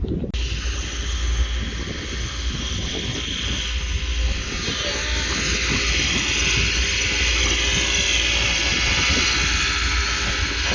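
Wind buffeting the microphone outdoors: a steady low rumble with a hiss on top. It starts abruptly about half a second in, and the hiss grows louder about halfway through.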